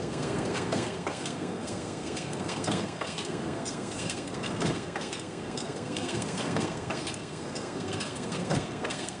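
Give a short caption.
Stamping-shop din: power presses punching steel strip into concealed-hinge parts, many sharp metallic strikes over a steady machinery rumble.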